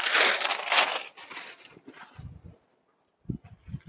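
Loud crinkling rustle of a saree being handled and unfolded, strongest in the first second and a half, then a few soft low thumps.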